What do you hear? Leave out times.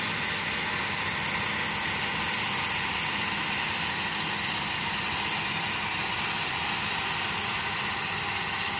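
Claas Lexion combine harvester running while it cuts grain.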